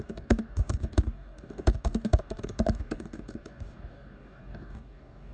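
Typing on a computer keyboard: a quick, uneven run of key clicks that stops about three and a half seconds in.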